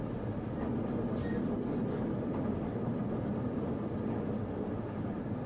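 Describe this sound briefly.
Inside a KiHa 75 diesel-hydraulic railcar under way: its diesel engine running with wheels rumbling on the rails and occasional clicks.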